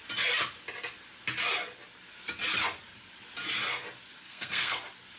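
Chicken pieces sizzling in hot oil in a skillet as they are stirred and turned with a spoon. A louder burst of sizzle and scraping comes about once a second with each stroke, over a steady fainter sizzle.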